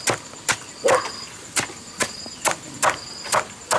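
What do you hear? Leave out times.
Large kitchen knife chopping soft vegetable stalks against a tarp on the ground.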